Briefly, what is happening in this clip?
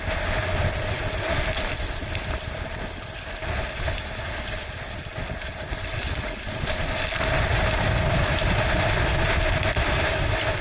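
Wind and water rushing steadily past a Hobie Adventure Island sailing kayak running through choppy water, over a steady hum.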